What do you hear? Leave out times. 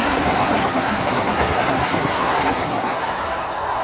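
WDG4 diesel-electric locomotive.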